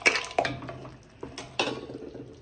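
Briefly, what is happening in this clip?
Steel ladle scraping and clinking against a kadhai and a steel vessel as mashed vegetables are scraped in and stirred into tomato masala.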